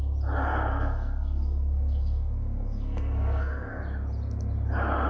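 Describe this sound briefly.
Slow, heavy breathing.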